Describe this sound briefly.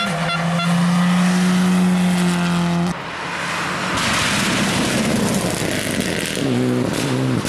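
Rally cars driven hard on a gravel stage, engines revving up and dropping back through gear changes as they pass.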